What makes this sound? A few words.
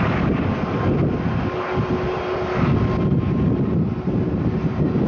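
jet airliner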